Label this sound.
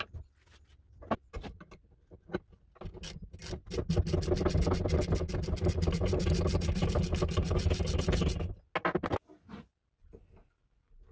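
ratchet wrench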